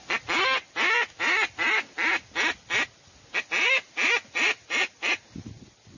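Mallard quacking: two runs of loud, evenly spaced hen-style quacks, about three a second, eight in the first run and six in the second, which starts about three and a half seconds in.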